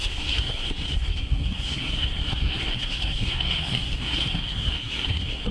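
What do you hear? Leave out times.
Wind buffeting the microphone in a steady low rumble, over a steam-hauled passenger train running past at a distance. A steady high hiss sits over it.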